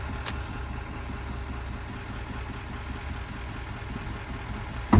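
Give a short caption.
GMC Sierra 3500's Duramax diesel engine running with a steady low drone as the truck creeps through a tight turn towing a fifth-wheel trailer. A few sharp clunks sound over it.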